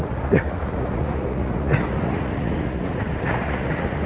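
Steady wind buffeting the microphone and water rushing and spraying past the hulls of a Hobie 16 catamaran sailing at high speed in a strong gust, with a brief louder sound about half a second in.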